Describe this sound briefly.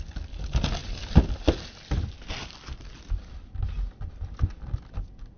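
Packaging crinkling and tearing as a Tristar Autographed Mini Helmets cardboard box is handled and unwrapped.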